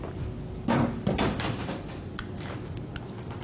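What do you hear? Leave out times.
Metal tongs clicking and knocking against a saucepan as boiled corn-cob pieces are lifted out of the broth and set into a skillet: a scattered series of short clinks and soft knocks.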